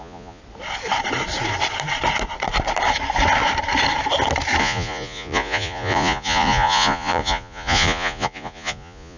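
Irregular scraping and rustling with many sharp knocks and clicks, from the camera and hands moving about the pump housing. It grows louder about a second in and dies down near the end.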